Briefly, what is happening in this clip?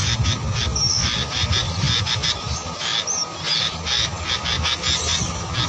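Sooty-headed bulbul nestlings begging.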